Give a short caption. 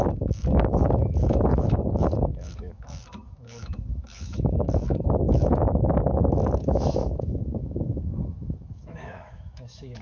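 Hand ratchet wrench clicking in quick runs as a 15/16-inch bolt on the front suspension is turned, over a heavy low rumble.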